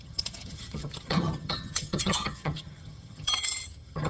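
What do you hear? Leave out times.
Brake caliper being worked by hand onto its bracket over the rotor: an irregular run of metallic clicks, clunks and scrapes.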